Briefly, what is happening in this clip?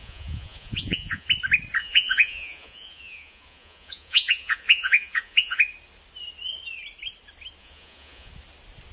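Stripe-throated bulbul singing.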